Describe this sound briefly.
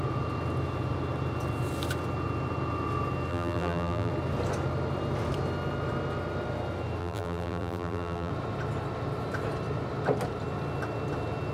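Bus cabin noise.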